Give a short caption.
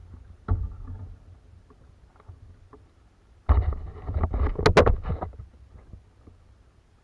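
Knocks and thumps on a plastic sit-on-top kayak's hull with low handling rumble, coming in scattered short bursts with quiet gaps.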